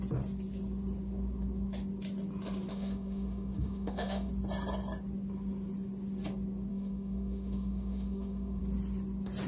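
Paint cups and containers being handled and knocked together: scattered clinks and taps, with two sharper knocks about half a second in and about three and a half seconds in, and some short scraping in between. A steady low hum runs underneath.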